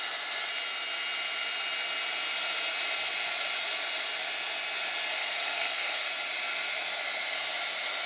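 Heat gun running steadily, blowing hot air with a thin high whine that fades out about five seconds in. It is drying acrylic paint over a layer of white glue so the paint shrinks and cracks into a crackle finish.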